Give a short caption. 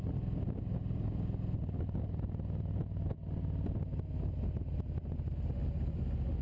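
Kawasaki Vulcan Voyager VN1700's V-twin engine running steadily at cruising speed, heard from the bike itself, with a faint whine that rises and falls as the speed changes.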